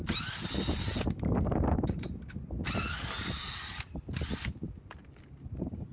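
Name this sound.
impact wrench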